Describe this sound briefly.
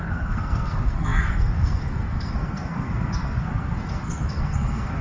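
Small songbirds chirping in short, high notes again and again over a steady low wind rumble.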